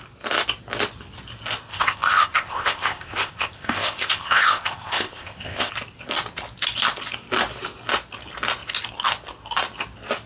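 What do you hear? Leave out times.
A person chewing and biting crunchy kimchi and spoonfuls of sundae-guk, giving a steady stream of irregular crunches and mouth clicks.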